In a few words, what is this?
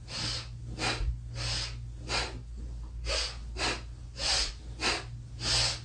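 breathing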